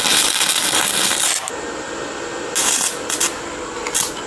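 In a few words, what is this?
arc welder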